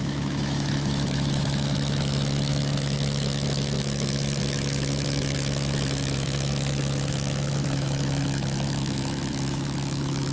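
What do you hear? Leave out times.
Thunder Mustang's Falconer V-12 engine idling at low power while the plane taxis, a steady low drone with propeller noise. It gets gradually louder over the first two-thirds.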